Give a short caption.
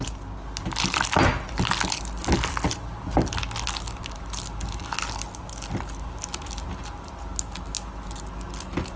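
Minced shrimp paste with egg white and starch being mixed by hand in a glass bowl.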